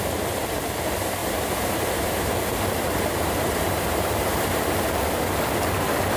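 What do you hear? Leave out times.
Muddy rainwater flood torrent rushing and tumbling down a rocky mountain gully between boulders: a steady, full rushing of water with no let-up.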